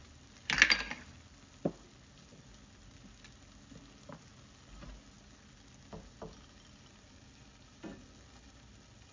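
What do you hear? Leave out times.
Mushrooms and tomatoes sizzling faintly in a frying pan as eggs are added, with scattered sharp taps and knocks from eggs being cracked and the bowl and pan being handled.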